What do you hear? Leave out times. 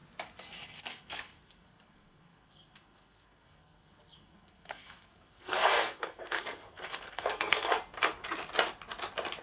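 A sand-casting mould being worked by hand: a small metal tool scraping moulding sand and tapping against the wooden flask in several bouts.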